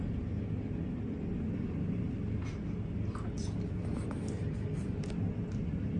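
Steady low background rumble, with several faint light clicks in the middle seconds.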